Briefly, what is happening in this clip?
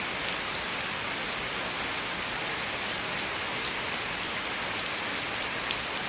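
Steady rain falling on forest leaves and ground, a continuous even patter with scattered individual drops ticking sharply.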